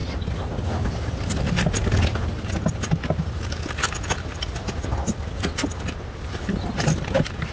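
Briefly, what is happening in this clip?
Scattered light metallic clicks and knocks of an intake manifold being handled and lowered into place on the engine.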